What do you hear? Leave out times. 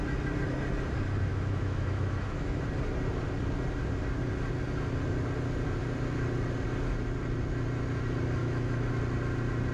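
Honda CBF500's parallel-twin engine running steadily while riding at a cruise, its pitch rising and falling slightly with small throttle changes, over a constant rushing noise.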